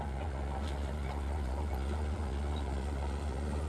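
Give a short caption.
Heavy diesel engine of earthmoving machinery running steadily, with a few light clanks and squeaks.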